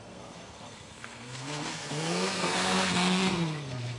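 Rally car engine approaching hard, its note rising in pitch and loudness, then dropping as it goes past, with a rush of noise at the loudest point about three and a half seconds in.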